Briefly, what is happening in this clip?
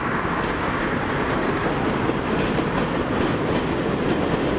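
Bombardier R62A subway train running on the elevated tracks: a steady, loud noise of steel wheels on rail.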